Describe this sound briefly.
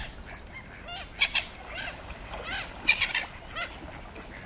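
Gulls and mallard ducks calling around a feeding spot: many short, harsh calls scattered through.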